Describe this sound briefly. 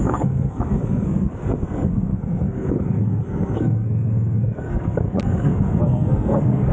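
Road noise heard from a camera mounted on a moving electric motorcycle: wind and traffic on the microphone, with a low drone that breaks up on and off.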